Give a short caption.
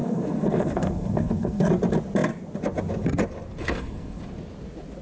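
Scattered small clicks, taps and scrapes of a gloved hand handling parts on a car's metal underbody.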